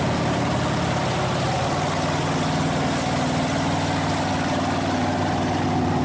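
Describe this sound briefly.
Motorboat engine running steadily under way, with a constant rush of wind and water over it.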